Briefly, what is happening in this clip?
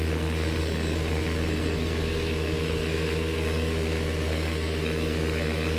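Paramotor engine and propeller running steadily in cruise flight, heard close up from the pilot's helmet: a constant, loud drone with a strong low hum and unchanging pitch.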